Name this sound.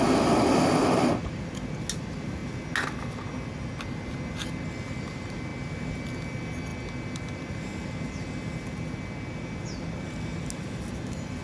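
burner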